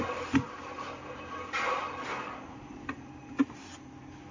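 Corded electric screwdriver working on a steamer's plastic base: a short noisy burst near the start and another about two seconds in, with sharp clicks about half a second in and twice more after three seconds.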